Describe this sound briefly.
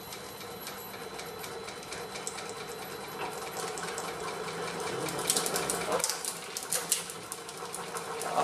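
Shaking table running under a balsa-wood tower model: a steady mechanical hum with a rhythmic clatter that grows gradually louder.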